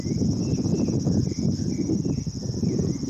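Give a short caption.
Steady high chirring of insects.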